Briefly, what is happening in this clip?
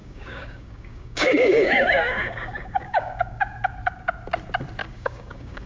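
A person making wordless vocal sounds: breathy hissing.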